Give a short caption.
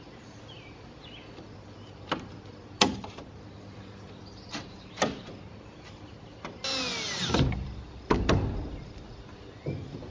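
Scattered knocks and clunks of metal-framed solar panels and mounting hardware being handled and set on their rails.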